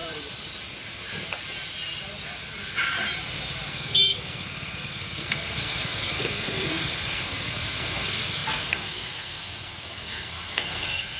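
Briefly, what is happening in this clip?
A steady hiss that dips briefly a few times.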